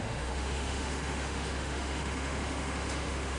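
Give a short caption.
Pickup truck engine running at low speed, heard from the open tray.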